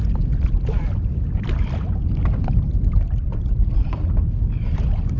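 Wind rumbling on the microphone over water sloshing against a boat's side, with scattered splashes and knocks as a musky is handled in a landing net at the water's surface.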